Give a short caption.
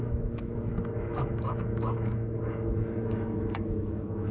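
Small fishing boat's motor humming steadily as the boat moves along slowly, with a few sharp clicks from rod and reel handling.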